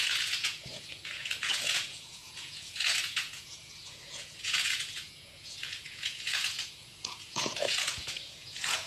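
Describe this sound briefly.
A hand rubbing and tossing a dry mix of chopped walnuts and herbs on a wooden board.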